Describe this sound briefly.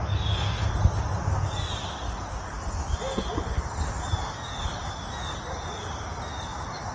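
Insects chirping outdoors.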